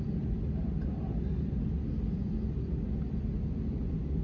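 Steady low rumble inside the cabin of an Airbus A320-232, from its IAE V2500 jet engines running, with a few faint steady tones in the hum.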